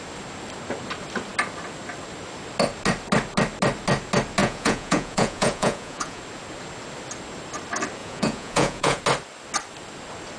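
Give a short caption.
Hammer tapping a pin punch to drive a retaining pin out of a side-by-side shotgun's action, freeing the trigger and hammer. Light, quick taps in bursts.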